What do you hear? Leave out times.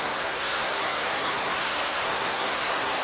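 Loud, steady rush of wind buffeting the microphone of a scooter riding at speed, with road and engine noise underneath.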